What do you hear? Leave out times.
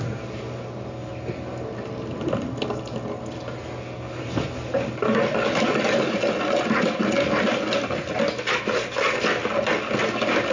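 Wire whisk beating thin chocolate cake batter in a bowl.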